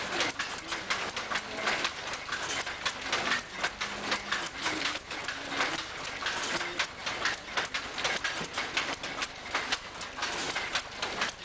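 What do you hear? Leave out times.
Foot-treadled tweed loom running.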